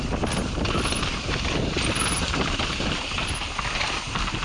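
Mountain bike descending a rough, rocky trail at speed: tyres rumbling over dirt and rock while the bike's chain and parts rattle and knock, over a heavy rush of wind on the microphone.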